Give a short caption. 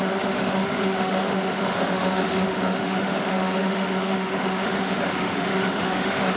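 Claas Jaguar 940 forage harvester running steadily under load while chopping maize: an engine drone with a bright rushing hiss of crop through the machine.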